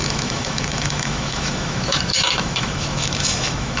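Flat-blade screwdriver working at the rubber oil-fill plug of a Craftsman 3-ton hydraulic floor jack, pushing it aside to bleed trapped air from the hydraulic system; the tip clicks and scrapes sharply against the jack's metal a few times about two seconds in, over a faint steady low hum.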